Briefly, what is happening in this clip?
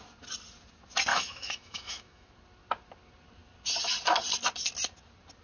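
Paper pages of a hardcover picture book being handled and turned, rustling and crackling in two bursts.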